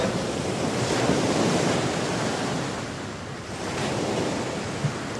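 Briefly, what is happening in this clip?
Rushing noise of surf and wind on the microphone.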